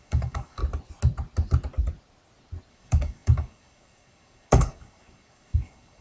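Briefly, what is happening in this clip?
Typing on a computer keyboard.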